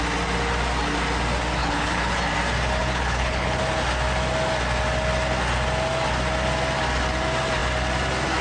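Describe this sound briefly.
Tractor engine running steadily, heard from the driver's seat while baling hay.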